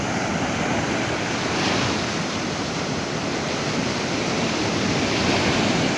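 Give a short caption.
Ocean surf breaking on a sandy beach, waves washing in and drawing back.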